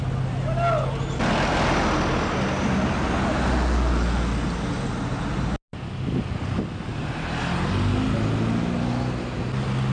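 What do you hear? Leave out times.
Small pickup truck engines running as loaded trucks drive slowly past, the engine note stepping up and down, with voices in the background.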